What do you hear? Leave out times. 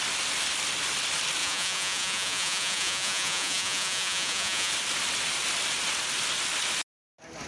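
Hail and heavy rain pelting down in a dense, steady hiss.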